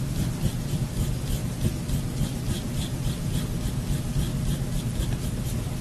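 Pencil shading on toned paper: faint, quick, even strokes, about four a second.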